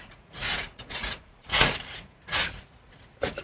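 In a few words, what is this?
trampoline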